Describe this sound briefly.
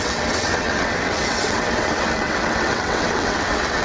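Freight cars of a passing manifest train rolling by close to the track: the wheels make a steady, loud rumble and rattle on the rails, with a thin, steady high squeal running over it.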